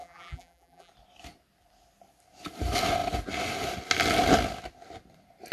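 A page of a paper picture book being turned by hand: a soft rustling scrape of paper about two and a half seconds in, lasting about two seconds, over a faint steady hum.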